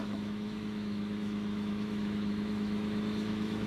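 Lamborghini Aventador LP700-4's V12 idling steadily through a straight-piped Capristo exhaust, a low, even note that holds without rising or falling.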